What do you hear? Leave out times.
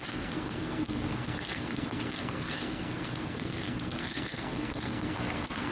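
A small dog biting and chewing into a slice of watermelon held out by hand: quiet, irregular crunching bites, with a faint steady hum underneath.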